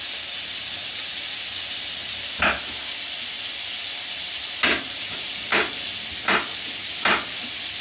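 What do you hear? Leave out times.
Pieces of kidney sizzling in oil in a frying pan over high heat.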